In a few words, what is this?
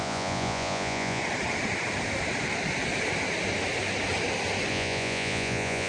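waterfall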